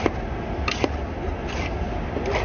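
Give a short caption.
Long metal spatulas clinking and scraping against a large metal kadai as a batch of pasta is stirred.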